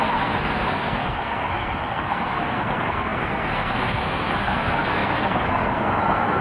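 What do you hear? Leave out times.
Road traffic at an intersection: a steady wash of tyre and engine noise from cars going by.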